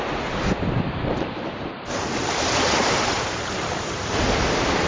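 Ocean surf washing onto a beach, a steady rush that swells twice, with wind buffeting the microphone.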